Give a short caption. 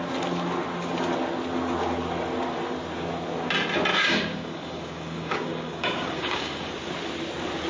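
Battered chicken nuggets sizzling in deep hot oil in a cast-iron pot, with sharp metal clinks of a bowl and spoon against the pot.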